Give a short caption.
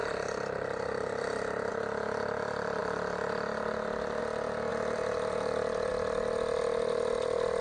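Eagle ultralight aircraft's engine and propeller running steadily at low power while taxiing, the pitch edging slowly higher over the course of the run.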